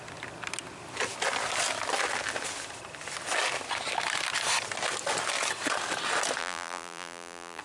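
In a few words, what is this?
handling noise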